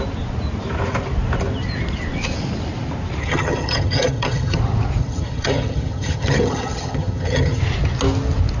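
Wire being twisted tight around a clay tandoor with a metal rod: scattered clicks and scrapes of wire and rod, with two sharper clicks about five and a half and eight seconds in.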